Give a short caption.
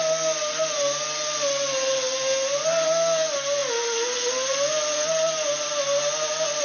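Pneumatic (air) angle grinder grinding down steel welds.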